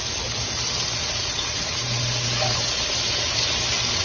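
Flour-dredged salmon steaks frying in hot oil, a steady sizzle.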